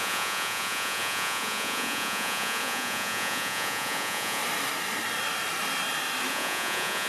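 Handheld hair dryer blowing steadily over a watercolour painting to dry the paint: an even rush of air with a faint steady whine.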